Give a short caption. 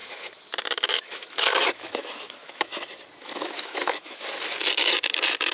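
Rustling and scraping as hands shift a LiPo battery and its leads inside a foam model jet's fuselage to move the balance point forward. The noise comes in irregular bursts with a few sharp clicks.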